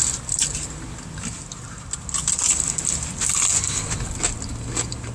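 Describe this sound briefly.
Close-up chewing of fried chicken strips: wet mouth clicks, lip smacks and crunches of the breading, coming in several short spells.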